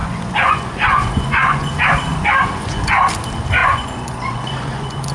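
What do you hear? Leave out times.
Beagles baying while running a scent trail.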